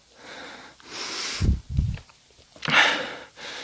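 A person breathing heavily close to the microphone: a series of hissing breaths in and out, with two low thumps around halfway through.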